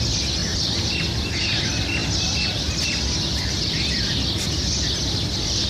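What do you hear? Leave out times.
A steady chorus of many small birds chirping, with a faint low rumble underneath.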